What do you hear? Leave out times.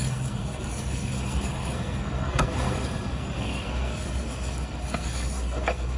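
Meat cleaver chopping a roast chicken on a thick round wooden chopping block: about five sharp chops spaced irregularly, over a steady low rumble of road traffic.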